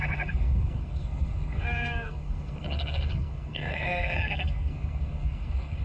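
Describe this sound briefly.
Sheep bleating in a grazing flock.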